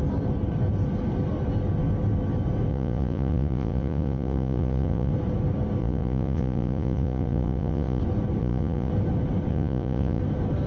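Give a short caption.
Airbus A319 cabin noise during the climb after takeoff: the jet engines and rushing air make a steady loud rumble, with a few constant whining tones from the engine over it.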